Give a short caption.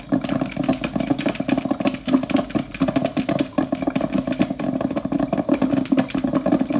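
Electric drip coffee maker gurgling and sputtering as it brews, a continuous rough bubbling with rapid pops; it is late in its brew cycle.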